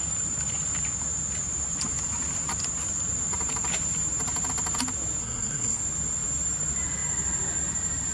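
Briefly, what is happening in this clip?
Insects making a steady, high-pitched, unbroken drone over a low background rumble.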